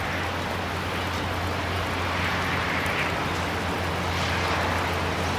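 Steady rushing roar of heavy rain and a distant waterfall running full in the downpour, with a low, even rumble underneath.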